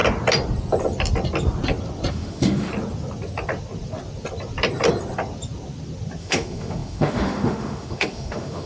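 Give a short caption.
Irregular small clicks and knocks of hand work at a motorcycle handlebar while hand grips are being fitted, over a low rumble.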